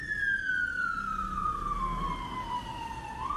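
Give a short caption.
Fire engine siren approaching.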